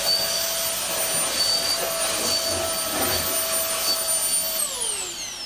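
Cordless handheld vacuum cleaner running with a steady high whine. About four and a half seconds in it is switched off, and its motor winds down in falling pitch.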